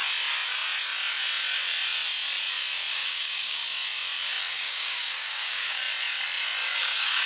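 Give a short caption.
High-pressure washer jet spraying steadily onto raw sausages on concrete: an even, steady hiss.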